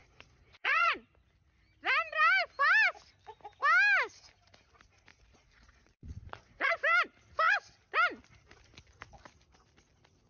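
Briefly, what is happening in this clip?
Chickens clucking.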